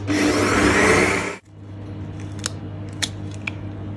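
Electric stand mixer running with its wire whisk beating butter, sugar and citrus zest, then cut off abruptly about one and a half seconds in. A few faint clicks follow.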